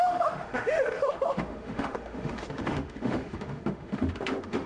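Young men laughing and snickering, strongest in the first second or two, with knocks and shuffling from people moving close to the microphone.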